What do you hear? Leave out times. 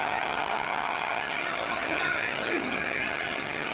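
Stadium crowd noise with a few scattered shouts during a rugby scrum.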